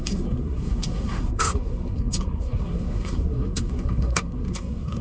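Someone eating a sauced seafood boil with their fingers: wet smacking and clicking mouth sounds from chewing, over a steady low hum.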